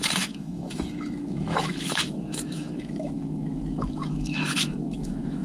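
Slush and ice in an ice-fishing hole squishing, crunching and sloshing as the hole is cleared by hand, in a few short scrapes.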